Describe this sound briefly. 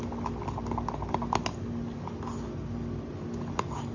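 Light, irregular clicks and taps of a wooden stir stick and thin plastic mixing cups being handled while resin colour is mixed, over a steady low hum.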